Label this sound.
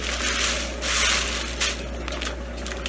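plastic bag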